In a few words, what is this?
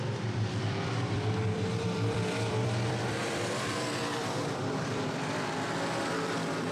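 race car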